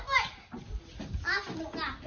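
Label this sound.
children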